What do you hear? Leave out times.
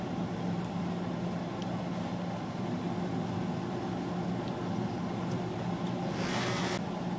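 A steady mechanical hum under several light metallic clinks of a utensil against a cooking pot.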